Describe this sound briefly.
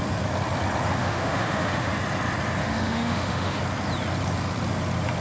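Distant jet engine noise from a Boeing 777-200F freighter on its takeoff roll, a steady even rush at takeoff thrust.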